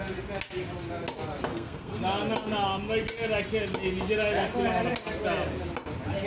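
Large butcher's knife chopping beef on a wooden log chopping block: sharp, irregular chops about once a second. People are talking from about two seconds in.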